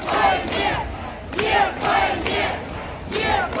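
A crowd of protesters chanting "Нет войне!" ("No to war!") in Russian, the slogan shouted again and again in short, loud phrases over the hubbub of many voices.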